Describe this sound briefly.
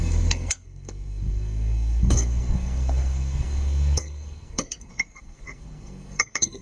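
Metal forks clinking and scraping against a glass jar and the pan of a slow cooker as browned beef pieces are packed into the jar, in scattered sharp clinks.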